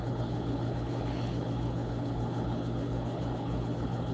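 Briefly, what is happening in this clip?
Sewing machine running and stitching: a steady motor hum with a fast, even pulsing of the needle mechanism, and a few faint clicks.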